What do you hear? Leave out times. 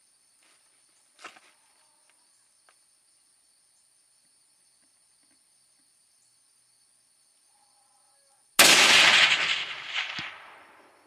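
A single shot from a .338 Edge rifle: one loud report.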